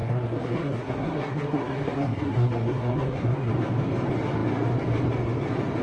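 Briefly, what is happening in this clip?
GCI wooden roller coaster train running over its track: a loud, continuous rumble and clatter of the wheels.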